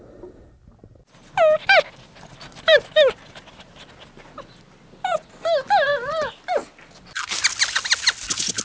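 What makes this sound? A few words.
animal calls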